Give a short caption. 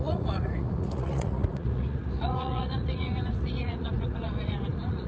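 Steady road and engine rumble inside a moving car's cabin, with voices over it.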